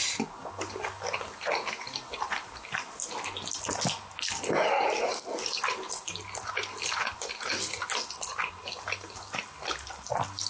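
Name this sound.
slurping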